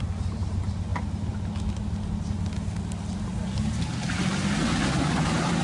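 SUV engine running at low revs as it drives into a deep muddy, water-filled rut. About four seconds in, the engine revs up and gets louder, with a rushing splash of water and mud churned by the wheels.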